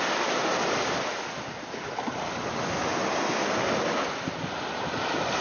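Sea waves washing onto a shore, the surf swelling and ebbing several times.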